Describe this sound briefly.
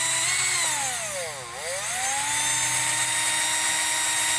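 Cordless electric drill whining as it drills out the leftover plastic stops in a steering-wheel emblem mount.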